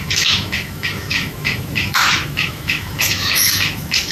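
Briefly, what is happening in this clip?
Light, irregular scratching and tapping of a pet parakeet's claws on a hard floor as it walks about.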